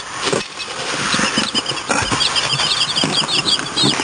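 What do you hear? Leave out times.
A car engine runs steadily, with clicks and knocks of handling.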